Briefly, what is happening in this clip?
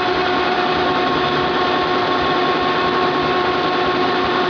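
A rebuilt Halm Super Jet two-color offset envelope press running at production speed, feeding envelopes: a steady fast mechanical clatter over a constant hum.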